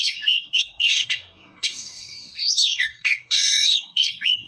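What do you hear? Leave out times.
Caged oriental magpie-robin singing loudly: a rapid, unbroken run of short, varied, high whistled phrases with sweeping pitches, separated by brief gaps.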